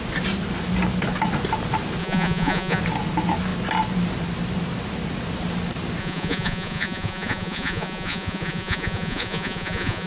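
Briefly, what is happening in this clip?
Small screwdriver clicking and scraping on the screw terminals of an MKS Gen L controller board as the heated-bed wires are screwed down: faint scattered clicks and ticks.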